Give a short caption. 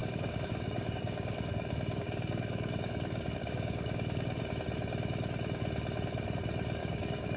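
Motorcycle engine idling steadily while stopped, a faint, even low rumble.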